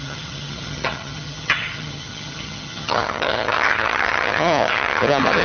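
Snooker balls clicking: the cue striking the cue ball and, about half a second later, the cue ball hitting an object ball. Another knock follows about three seconds in, then audience applause swells and carries on.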